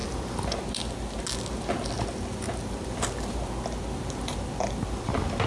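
A baby gnawing and sucking on a soft rice cracker, making faint, scattered wet mouth clicks and smacks, with one slightly louder smack near the end.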